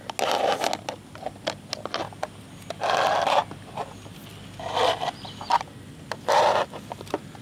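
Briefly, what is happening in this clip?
Wooden ice-cream sticks pushed one after another through the lids of plastic cups.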